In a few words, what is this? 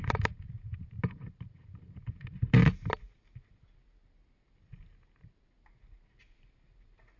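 scooter engine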